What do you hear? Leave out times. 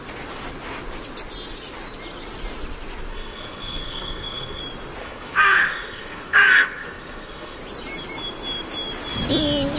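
Rock partridge calling.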